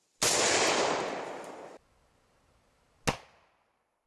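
A rifle shot with a long echoing tail that stops abruptly about a second and a half later, then a second, shorter sharp shot near the end.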